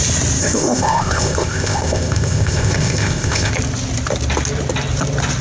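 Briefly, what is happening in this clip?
Pullets clucking quietly.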